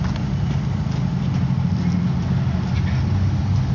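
Hard-soled boots of a marching color guard stepping on pavement: a few scattered sharp steps over a steady low rumble.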